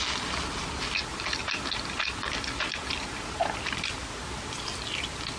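A person chewing crunchy food close to the microphone: a run of sharp, crisp crunches through the middle, then quieter chewing.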